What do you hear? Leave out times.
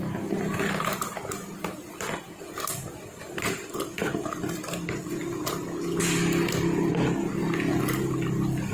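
Kumquats dropping from a plastic bowl into a pot of boiling water: scattered plops and splashes over the steady sound of the boiling pot.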